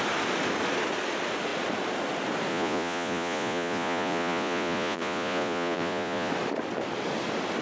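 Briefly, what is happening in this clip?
Rough sea surf washing over and splashing against the sides of a concrete pier, with strong wind buffeting the microphone.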